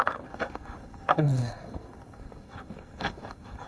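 Fishing rod and spinning reel being handled: scattered clicks and scrapes, with a short sound falling in pitch about a second in.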